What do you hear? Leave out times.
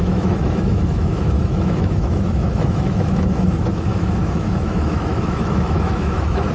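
Heavy coal-mine machinery running steadily with a deep rumble and a faint steady high tone.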